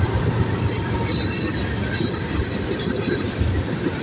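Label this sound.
freight train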